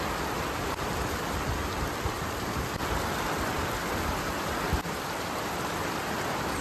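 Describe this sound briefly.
Heavy rain pouring onto a wet road and puddles: a dense, steady hiss of drops.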